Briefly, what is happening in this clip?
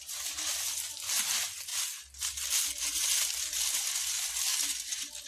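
Dry fan-thatch palm strips rustling and crackling as a tied bundle is handled and its ends bent over by hand.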